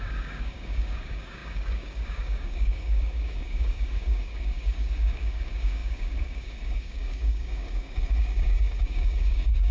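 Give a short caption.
Water rushing and spraying around a pair of water skis towed behind a motorboat, with wind buffeting the microphone as a low rumble.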